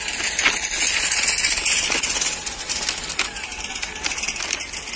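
Slow, irregular footsteps crunching on railway track ballast stones, a handful of steps over a steady high outdoor hiss.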